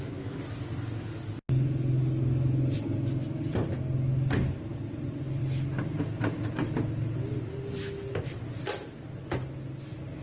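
Car door handle and side mirror being tried by hand: a few sharp clicks and knocks over a steady low hum.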